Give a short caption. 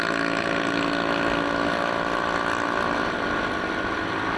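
Motorcycle engine running steadily at road speed, heard from the riding bike.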